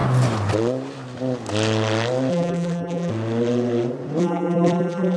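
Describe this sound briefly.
Rally car engines revving hard on snow stages, the note climbing and dropping over and over with throttle and gear changes.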